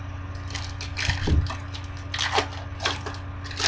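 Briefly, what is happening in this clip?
Trading cards and a foil card pack being handled: scattered light taps and clicks.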